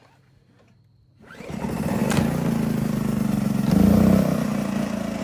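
Champion inverter generator's small gasoline engine pull-started on choke, catching on the first pull about a second in. It surges briefly, then settles into steady running.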